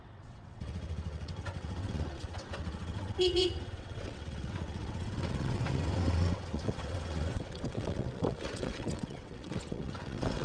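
Bajaj Platina's single-cylinder four-stroke engine running as the motorcycle is ridden, still on its stock silencer, getting louder as it accelerates over the first six seconds. A short horn beep sounds about three and a half seconds in.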